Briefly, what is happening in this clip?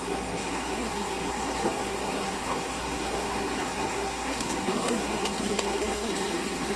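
Metal lathe running at about 800 RPM with an off-centre workpiece in the chuck, a speed at which the lathe starts to wobble.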